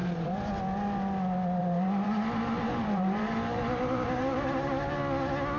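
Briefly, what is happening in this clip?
Racing buggy's engine heard from on board, pulling hard up a dirt road.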